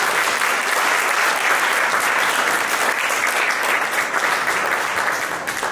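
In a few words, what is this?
applause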